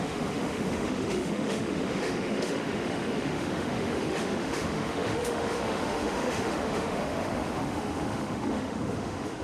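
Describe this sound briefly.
Steam tank locomotive passing close by under power.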